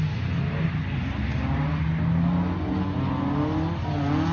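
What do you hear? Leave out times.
Toyota AE86's engine revving hard up and down as the car drifts, the pitch swinging repeatedly.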